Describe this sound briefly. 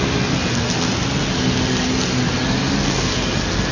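Steady road traffic noise from a busy city street.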